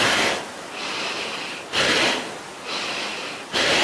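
A woman's rhythmic pumping breath during fast breath-paced exercise: louder breaths alternate with softer ones, a pair about every two seconds, each breath matched to moving between a squat and a forward fold.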